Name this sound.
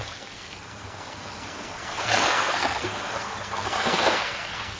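sea waves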